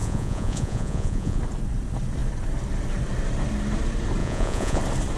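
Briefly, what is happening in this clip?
2018 Jeep Compass Trailhawk's turbo-diesel engine pulling steadily under way, heard from inside the cabin as a low steady drone mixed with tyre and suspension rumble from a rough dirt road.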